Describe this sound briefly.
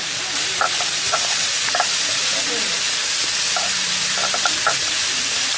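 Stone roller grinding green chillies, ginger and cumin seeds on a flat sil grinding stone.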